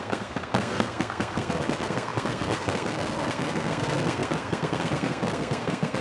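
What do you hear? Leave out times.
Aerial fireworks finale.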